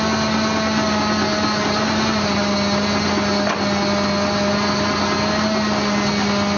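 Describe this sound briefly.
An engine running steadily.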